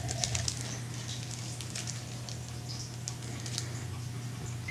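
Scattered light clicks and rustling of makeup brushes handled in their cylindrical holder, over a steady low hum.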